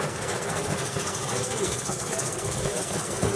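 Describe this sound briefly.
Live steam model locomotive running on the track.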